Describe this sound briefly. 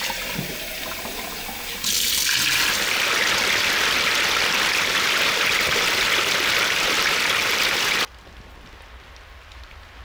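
Tap water running hard into a stainless steel sink while hands work under the stream.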